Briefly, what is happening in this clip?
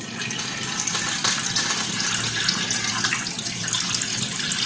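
Milk pouring from a pouch into a metal saucepan.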